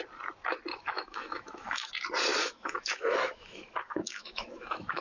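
Close-up eating sounds: chewing with wet mouth clicks and smacks, a noodle slurp about two seconds in, and a metal fork scraping and tapping across a baking tray.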